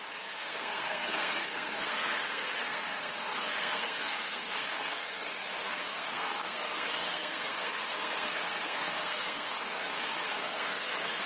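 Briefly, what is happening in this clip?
Oxy torch flame hissing steadily as it heats a steel axle collar to red hot for a shrink fit onto the half shaft.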